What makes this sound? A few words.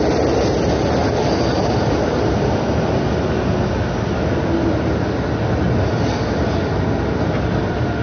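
train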